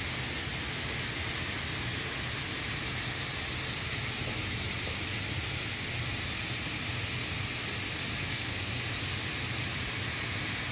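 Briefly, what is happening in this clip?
Fire-suppression foam system discharging: a loud, steady rushing hiss of foam pouring down from ceiling outlets.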